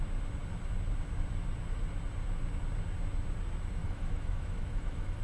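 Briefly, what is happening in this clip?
Steady room tone: an even hiss with a low hum and a faint, thin high-pitched whine, with no distinct events.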